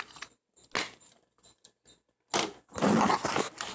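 A plastic DVD case being handled and opened: one sharp click about a second in, then about a second of rustling handling noise near the end.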